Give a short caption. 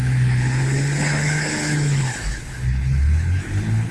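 Audi A4 B6 3.0 V6 quattro engine revving hard again and again, its pitch rising and falling with each burst of throttle as the car is driven in donuts and slides on snow.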